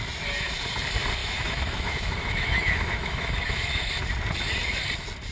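Steady rumble and hiss aboard a sportfishing boat at sea: the boat's engine running, with wind on the microphone. The hiss eases slightly about five seconds in.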